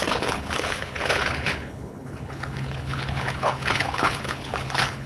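Small plastic zip bags of diamond painting drills crinkling as they are handled, in a dense run of crackles, a short lull about two seconds in, then scattered crinkles again.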